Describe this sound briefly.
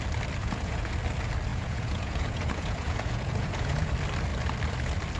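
Steady rain falling outdoors in a continuous even hiss, with now and then a single louder drop ticking.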